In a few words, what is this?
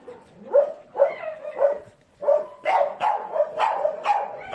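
dog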